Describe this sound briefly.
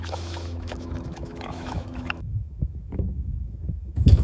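A pig chewing at a wire fence, many small clicks over a steady low hum.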